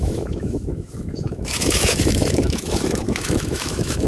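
Wind rumbling on the microphone, with water splashing as a gill net is pulled up by hand beside a small boat; the splashing is loudest for about a second, around two seconds in.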